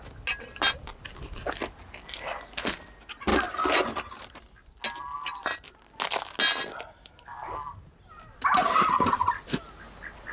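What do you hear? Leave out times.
Steel hooks scraping and clicking against the clay wall of a tandoor as baked loaves are pried loose and lifted out, with sharp, irregular crackles from the crisp crust.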